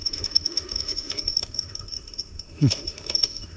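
Spinning reel being wound in on a hooked river fish, with scattered light clicks and rattles. Behind it a steady, high-pitched pulsing drone, and a brief low falling sound about two and a half seconds in.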